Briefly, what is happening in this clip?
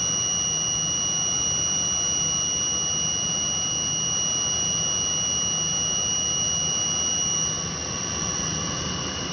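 Tupolev Tu-134B-3 airliner in flight, heard from the cabin: its two rear-mounted Soloviev D-30 turbofans run with a steady rush and a high two-tone whine.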